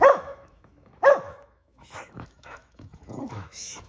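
A dog barking in play: two sharp, short barks about a second apart, each dropping in pitch, followed by softer, shorter scuffling sounds.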